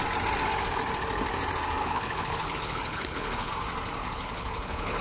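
Motor vehicle engine idling steadily, with a single short click about three seconds in.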